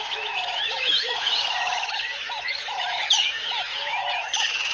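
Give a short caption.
Frogs croaking in a steady, repeated chorus, with many birds chirping and singing over them throughout.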